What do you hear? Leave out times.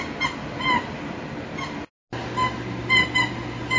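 Rubber squeaky dog toy squeezed by a pit bull, giving short high squeaks: about eight in two bunches.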